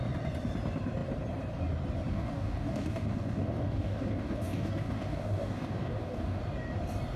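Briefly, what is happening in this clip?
CSX double-stack intermodal freight train rolling past: a steady rumble of steel wheels on the rails, with occasional sharp clicks and clanks from the passing cars.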